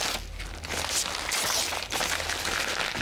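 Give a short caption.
Sheets of white paper crumpled and twisted in the hands.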